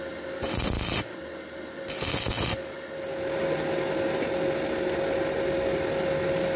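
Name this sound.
arc welding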